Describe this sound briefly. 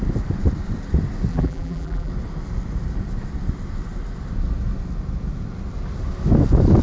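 A car driving.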